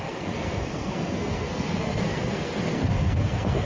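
Ocean surf breaking and washing up on a sandy beach, with wind buffeting the microphone; the low rumble swells about three seconds in.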